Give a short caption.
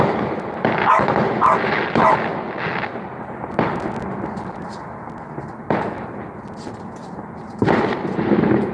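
Distant fireworks going off.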